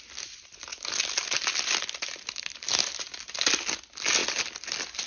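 Clear plastic wrapping around a bundle of diamond painting drill bags crinkling as it is handled, louder from about a second in.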